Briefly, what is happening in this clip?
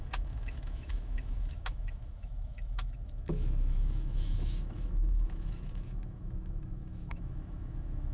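Inside a car's cabin: a steady low rumble from the car running and creeping forward in a drive-thru queue, with occasional light clicks.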